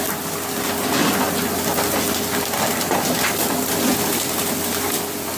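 Dense hiss of water spray pattering on the churning sea beside a pole-and-line tuna fishing boat, with scattered knocks and clicks and a faint steady hum.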